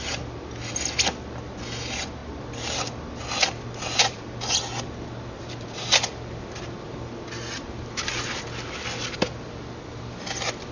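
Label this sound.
knife cutting foam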